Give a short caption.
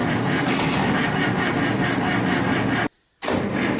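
Starter cranking the J.I. Case 730's diesel engine over without it catching.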